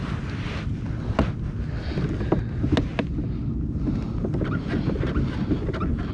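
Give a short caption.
Wind buffeting the microphone over water lapping at a plastic kayak hull, with a few sharp knocks.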